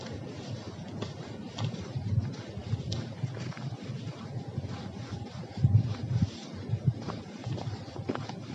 Křižovnické nám., Praha-Staré Město, Česko - Silence in hard time in Prague.
Quiet Prague in hard time, the time with the coronavirus. Person and Prague. Nobody will hear the same silent in one of the most busy place in Prague in future.